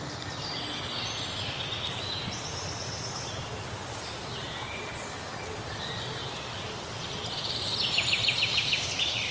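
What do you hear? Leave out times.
Outdoor natural ambience.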